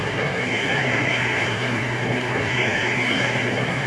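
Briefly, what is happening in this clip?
Building fire alarm sounding.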